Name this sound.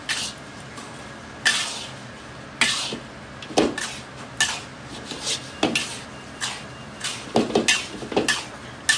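wok spatula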